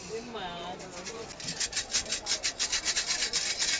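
Small wooden fortune-slip drawer being pulled open, wood rasping on wood in quick, juddering strokes from about one and a half seconds in.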